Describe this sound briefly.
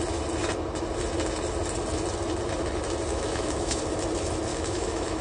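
Stick-welding arc crackling and sizzling steadily as an E6013 electrode burns on an inverter welder.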